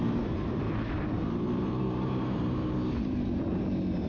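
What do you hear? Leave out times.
Kawasaki KFX 700 ATV's V-twin engine under way, revving up and easing off again and again as the throttle is worked.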